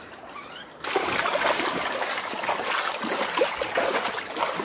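Fast-flowing floodwater rushing and splashing through vegetation and a fence. It starts suddenly and loud about a second in, after a quieter opening.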